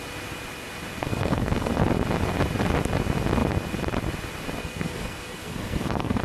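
Wind buffeting the camera's microphone on a Cessna 150 in flight, over the steady drone of the airplane's engine and propeller. The wind gets louder and gustier about a second in.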